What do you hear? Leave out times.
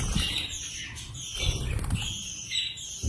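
A flock of budgerigars chattering: many fast, overlapping chirps and warbles.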